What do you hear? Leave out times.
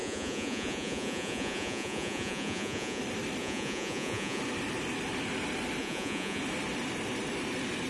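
Freight train of tank wagons rolling past at close range behind a Škoda class 181 electric locomotive.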